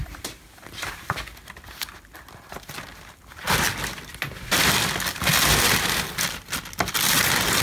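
A black plastic bin bag and sheets of paper rustling and crinkling as stacks of paper notes and a notebook are pushed down into the bag. Light handling clicks at first, then louder bursts of rustling from about halfway through.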